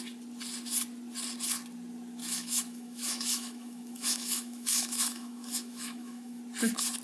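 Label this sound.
trading cards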